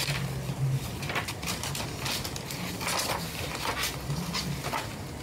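Vintage paper pages of a handmade journal being turned and handled by hand: a faint, irregular series of short paper rustles and flicks.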